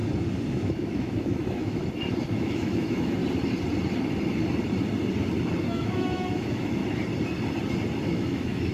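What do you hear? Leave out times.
Freight train of steel-coil wagons rolling past with a steady rumble of wheels on rail.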